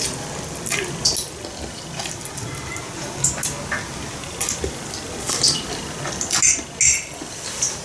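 Noodles being slurped from a fork and chewed, in a string of short wet slurps, with light clicks of a fork against a bowl.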